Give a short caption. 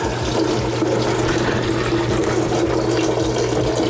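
Leftover water from a toilet tank running out through the fill-valve opening underneath and splashing into a small plastic tray as the valve is loosened, a steady pour.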